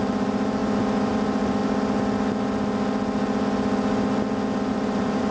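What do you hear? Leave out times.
DJI Phantom 2 quadcopter's electric motors and propellers humming at a steady pitch.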